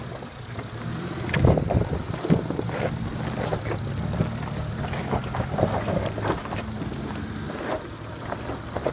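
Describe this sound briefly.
Isuzu Rodeo's engine running under load as the SUV claws up a loose, frozen sand slope, with its tyres spinning. Sharp crackles and knocks of dirt and stones come from under the wheels.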